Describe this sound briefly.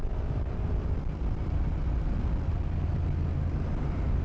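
Royal Enfield Interceptor 650's parallel-twin engine running at cruising speed, under heavy wind noise on the microphone.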